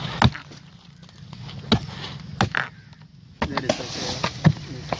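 Heavy chopping strikes of a long-handled hand tool biting into wood at a tree's base: about five loud, sharp blows at uneven intervals, with men's voices between them.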